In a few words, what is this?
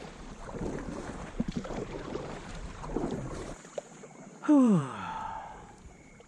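kayak paddle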